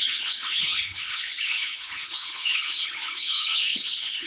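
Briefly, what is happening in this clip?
Budgerigars chirping and chattering without a break, many high calls overlapping one another.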